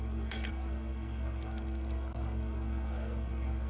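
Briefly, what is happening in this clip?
Tableware clinking: a rice paddle and spoon tapping against a ceramic plate and the rice cooker pot in a string of sharp clinks.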